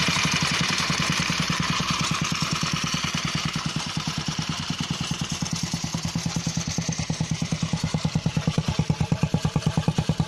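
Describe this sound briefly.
The French Bernard 127 engine of a homemade motorcycle idling steadily, with an even, rapid beat of firing pulses.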